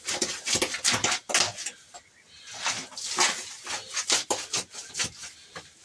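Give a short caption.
Metal shovel blade scraping across a hard floor and scooping loose earth, in repeated gritty strokes with the soil spilling and scattering.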